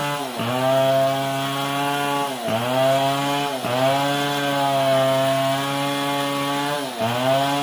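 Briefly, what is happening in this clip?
Two-stroke chainsaw cutting into a palm trunk at high revs.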